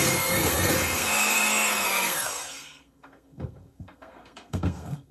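Electric hand mixer running, beating softened cream cheese in a glass bowl, then switched off and winding down with a falling hum about one and a half to two and a half seconds in. A few soft knocks follow.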